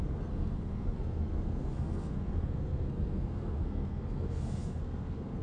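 Steady low rumble of a car's engine and tyres heard from inside the cabin while driving slowly along a road.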